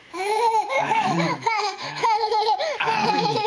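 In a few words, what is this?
child laughter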